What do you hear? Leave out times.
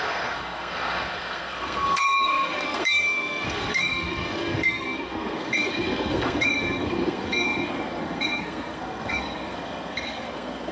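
A car passing.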